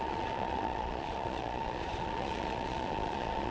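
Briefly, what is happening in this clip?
British Rail Class 317 electric multiple unit under way, its GEC G315BZ traction motors giving a steady whine that holds one pitch, so the train is running at a constant speed. Under it is a continuous rumble of wheels on rail with a clickety-clack from the rail joints.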